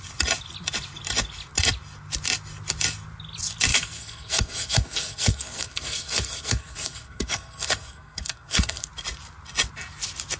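A hand digging tool chopping and scraping into dry soil around a bamboo shoot to expose it: irregular sharp strikes with scraping between them, the loudest a few in a row about four to five and a half seconds in.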